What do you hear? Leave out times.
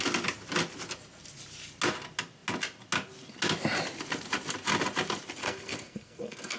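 Phillips screwdriver turning out the motherboard screws in a steel desktop computer case: a string of irregular clicks, scrapes and small metal taps and rattles, with short pauses between screws.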